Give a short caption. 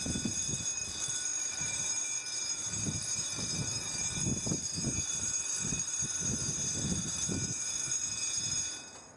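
Level-crossing warning bell ringing steadily as the red lights flash and the barriers come down, warning that a train is approaching.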